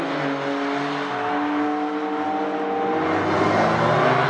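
Historic racing car engines running at speed on the circuit, the engine note holding fairly steady and then rising in pitch and growing louder over the last second or so as a car accelerates.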